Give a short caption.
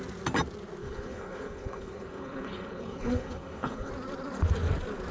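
Honey bees buzzing in a steady hum on a brood frame held close.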